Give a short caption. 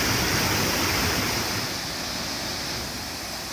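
Steady rushing and splashing of a tall waterfall pouring down a cliff.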